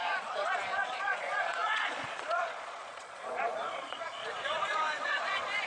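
Several voices shouting and calling across an open rugby pitch, overlapping and unclear, from players and sideline spectators; the shouting dips briefly in the middle and grows louder near the end.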